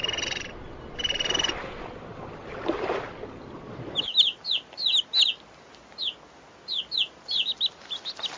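Two short, squeaky calls from dolphins at the surface, about a second apart, over a rushing background noise. About four seconds in, this gives way to a crowd of young chicks peeping in quick, high, falling notes.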